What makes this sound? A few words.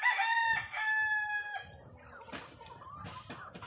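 rooster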